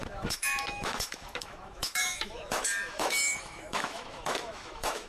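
Shots from a suppressed 9mm pistol, the Kimber R7 Mako Carbon Compact, about nine sharp cracks at an uneven pace, with steel targets ringing briefly after hits. The report is well suppressed.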